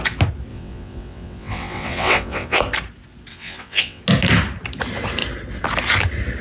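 Scissors snipping through paper-covered cardstock in a few separate cuts, with paper rustling and handling in between; the loudest sound is a sharp click about halfway through.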